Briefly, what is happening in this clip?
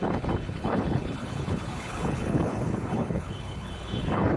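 Farm tractors driving past in a convoy, their diesel engines running loudly.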